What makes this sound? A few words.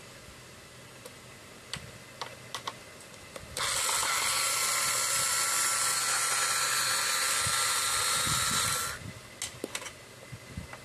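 electric screwdriver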